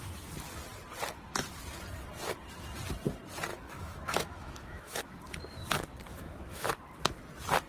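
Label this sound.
slime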